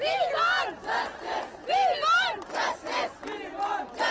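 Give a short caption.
A crowd of protesters shouting slogans together, with hands clapping along.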